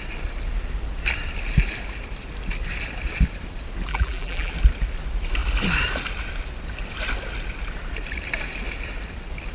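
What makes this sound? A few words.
kayak paddle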